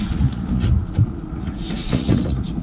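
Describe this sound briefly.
Hand handling of steel motor-mount bracket pieces and bar clamps: a run of clicks, knocks and scrapes.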